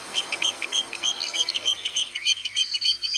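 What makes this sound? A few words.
bird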